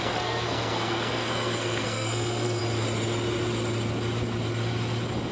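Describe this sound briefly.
Diesel engine of a heavy Mitsubishi Fuso dump truck labouring up a steep grade at low speed, a steady deep drone with body and chassis rattle.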